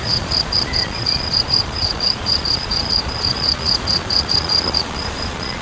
Maribor, Piramida - meadow, crickets, wind
crickets and wind in trees on Piramida hill
Maribor, Slovenia